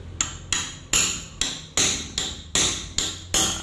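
Hammer blows on metal, about ten evenly spaced strikes with a short bright ring each, knocking at a front shock absorber during its initial disassembly.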